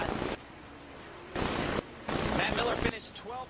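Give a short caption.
Dirt late model race cars' V8 engines running at racing speed on the track. The sound cuts out briefly about a dozen times.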